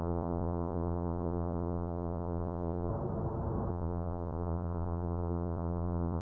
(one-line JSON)
{"title": "frankfurt airport, plane llift off - frankfurt airport, plane lift off", "date": "2009-12-01 10:53:00", "description": "at the airport - a plane starting nearbye in the early afternoon\nsoundmap d - social ambiences and topographic field recordings", "latitude": "50.03", "longitude": "8.55", "altitude": "100", "timezone": "Europe/Berlin"}